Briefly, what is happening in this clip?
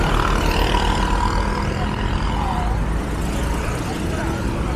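Motor traffic on a busy city road: engines and tyres of passing vehicles.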